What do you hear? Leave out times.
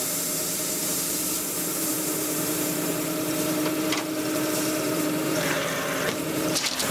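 Bandsaw sawmill running, its blade cutting through a log: a steady machine hum with a sawing hiss.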